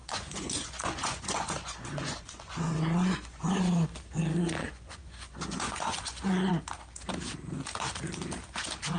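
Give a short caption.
Miniature dachshund giving a string of short, low growling grunts while it rustles and scratches at the gap under a bed skirt, trying to get at a toy capsule stuck beneath the bed.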